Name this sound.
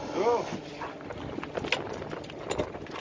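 line hauler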